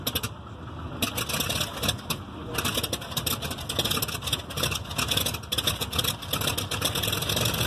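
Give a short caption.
Douglas A-1 Skyraider's Wright R-3350 18-cylinder radial engine on a cold start.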